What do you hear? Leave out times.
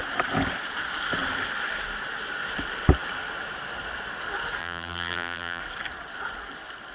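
Rushing river water streaming past the side of a wooden rowed boat in rapids, swelling and easing several times as the oar dips and splashes. A few sharp knocks stand out.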